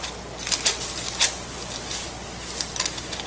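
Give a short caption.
Pages of a Bible being leafed through on a pulpit: several short, faint papery rustles at irregular moments, over a steady low electrical hum.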